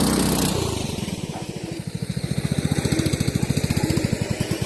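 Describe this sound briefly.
Lifted Craftsman riding mower's small engine running with a fast, even pulsing exhaust.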